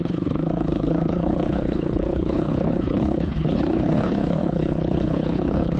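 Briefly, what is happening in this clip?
Dirt bike engine running on the trail, its revs rising and falling again and again, with scattered knocks and clatter.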